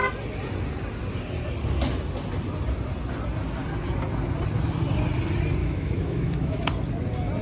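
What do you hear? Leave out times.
A long knife chopping steamed sheep's head meat on a wooden cutting board.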